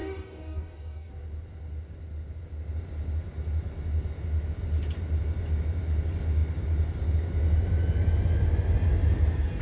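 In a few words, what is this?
train horn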